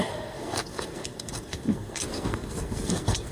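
A metal hoof pick scraping packed dirt from a horse's hoof and clicking against the metal horseshoe. The strokes come as short, irregular clicks and scrapes, about two a second.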